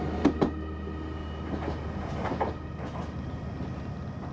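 Toyama Light Rail TLR0600-series low-floor tram passing close by and pulling away. Its running noise fades, with a few sharp clicks from the wheels on the rails, two about half a second in and two more about two and a half seconds in.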